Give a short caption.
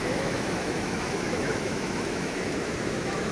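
Floodwater rushing through a breach in an earthen embankment: a steady, loud rush of churning muddy water.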